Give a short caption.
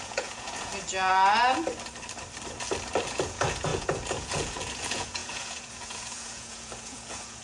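Frozen green peas poured from a plastic bag rattle into a bowl of frozen vegetables in bursts of rapid clicking, with the bag crinkling.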